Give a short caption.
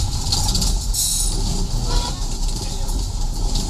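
The 1934 Nesa 929 electric tram running on its rails, heard from the driver's cab.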